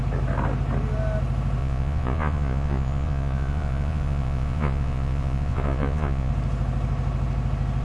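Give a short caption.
Large fireworks display.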